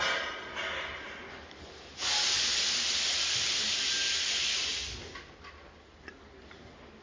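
A few short rushes of noise, then a loud steady hiss that starts abruptly about two seconds in and cuts off about three seconds later, over a low steady hum.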